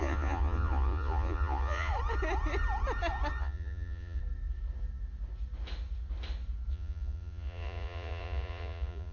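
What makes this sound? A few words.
siren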